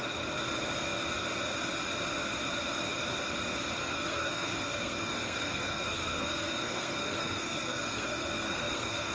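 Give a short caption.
Steady whir and hiss of lab machinery running, with several constant tones over an even noise and no change throughout.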